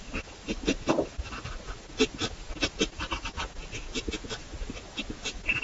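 Graphite pencil scratching on paper in short shading strokes, two or three a second, picked up close by an ASMR microphone.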